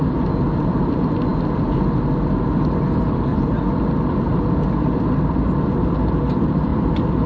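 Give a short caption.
Steady cabin drone of a jet airliner in flight, heard inside the cabin.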